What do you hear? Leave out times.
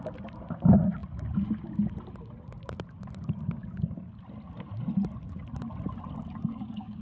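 Muffled water sound heard from a camera underwater: irregular low surges of rushing, bubbling water as a snorkeler swims, with a few sharp clicks.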